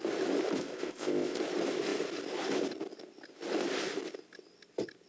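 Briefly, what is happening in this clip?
Bedclothes rustling as a person shifts and climbs off a bed.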